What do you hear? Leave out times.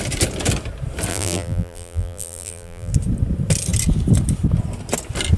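Fishing rods and tackle being handled and drawn out of a padded rod case.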